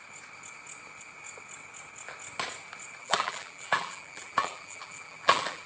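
Badminton rally: rackets hitting a shuttlecock five times in quick succession, starting about two seconds in, the last hit the loudest. A faint steady high tone runs underneath.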